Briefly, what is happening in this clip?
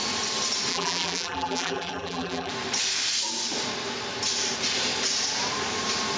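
Automatic T-shirt folding and bagging machine running. A steady hum carries on throughout.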